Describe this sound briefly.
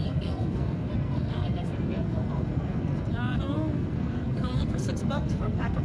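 Steady low rumble of an airliner cabin in flight: engine and airflow noise, even and unbroken.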